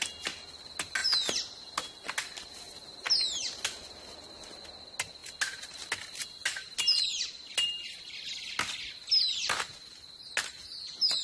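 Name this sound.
machete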